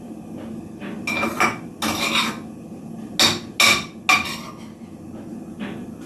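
Metal spoon clinking and scraping against a dish while stuffing is spooned into a baking pan. There are several separate clinks and scrapes, the sharpest two a little past the middle.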